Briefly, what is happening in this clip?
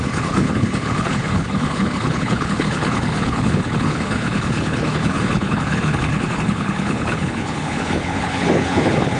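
Boat motor running steadily at low speed.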